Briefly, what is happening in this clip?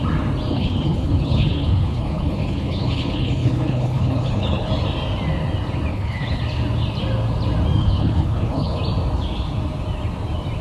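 Woodland birds calling: many short chirps and downward-sliding whistles, over a low steady hum.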